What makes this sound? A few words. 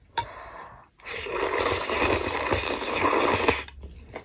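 noodle slurping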